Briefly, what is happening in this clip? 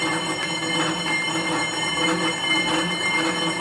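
Stationary exercise bike running steadily under hard pedalling: a continuous mechanical whir with several fixed high-pitched tones and a slight rhythmic pulse underneath.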